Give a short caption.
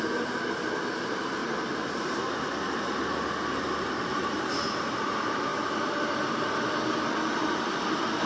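Daejeon Metro Line 1 subway train running through a tunnel, heard from on board: a steady rumble of wheels on rail with a droning hum, growing gradually louder.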